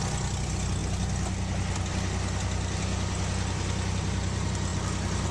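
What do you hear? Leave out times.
Cessna 210's six-cylinder piston engine and propeller running steadily at low taxi power, heard from inside the cabin as a constant low drone.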